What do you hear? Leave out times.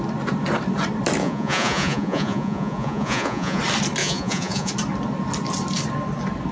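Small tools and parts being picked up and set down on a paper-covered floor.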